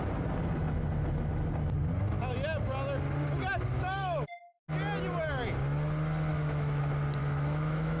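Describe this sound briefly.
Turbocharged Polaris Boost snowmobile's two-stroke engine, heard across several cut-together riding clips, revving up and down in pitch.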